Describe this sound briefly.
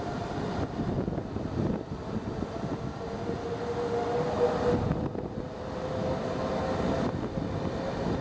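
V250 high-speed electric trainset pulling away, its drive giving a steady whine that rises in pitch in steps as it gathers speed, over the running rumble of its wheels on the rails.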